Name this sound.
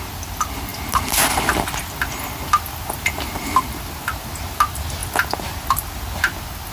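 water drip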